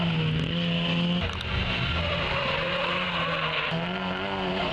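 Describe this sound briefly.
Small car's engine driven hard around a tight cone course, revving up and dropping back again and again through the turns and gear changes, with tyres squealing.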